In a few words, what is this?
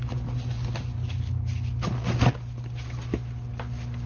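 emery cloth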